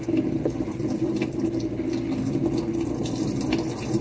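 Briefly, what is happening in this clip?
Kitchen faucet spraying water over a pleated air filter held in the stream, the water splashing off it and draining into the sink. Steady running water that rises and falls a little in level.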